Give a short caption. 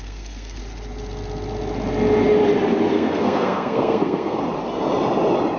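A JR ED79 electric locomotive drawing near and passing close.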